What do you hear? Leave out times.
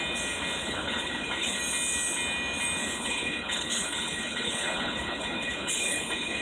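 Double-stack intermodal well cars rolling steadily past, a continuous rumble and clatter of steel wheels on rail, with a steady high whine over it.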